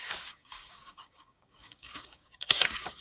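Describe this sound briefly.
Paper pages of a small hardbound booklet being turned and flicked through by hand, in a few short rustling bursts.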